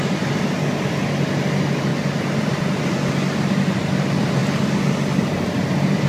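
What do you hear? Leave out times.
Piper Cherokee 180's four-cylinder Lycoming engine and propeller running steadily on approach to landing, a constant drone with air noise, heard inside the cabin.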